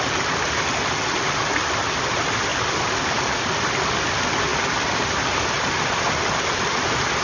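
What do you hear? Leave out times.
Small garden waterfall pouring over stone ledges into a pool: a steady rush and splash of falling water.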